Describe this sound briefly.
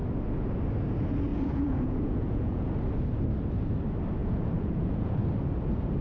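City bus on the move: steady low rumble of engine and tyres, with wind noise on the microphone.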